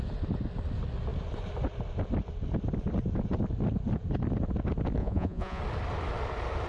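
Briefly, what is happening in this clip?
Wind buffeting the microphone during a ride on a Onewheel electric board.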